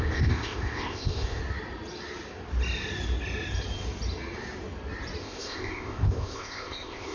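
Birds chirping outdoors in short scattered calls, a group near the start and another about three seconds in, over a low steady background of outdoor noise.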